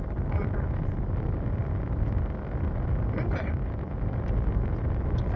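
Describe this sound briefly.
Steady low rumble inside a car cabin, with a woman's voice speaking in short stretches over it.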